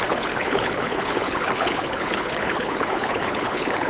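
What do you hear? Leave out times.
A steady, even rush of running water, with no change in level.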